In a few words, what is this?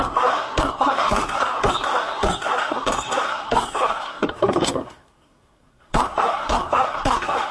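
gunshot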